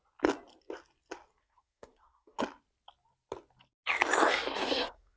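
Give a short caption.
Close-up eating sounds: wet chewing and biting in several separate bursts.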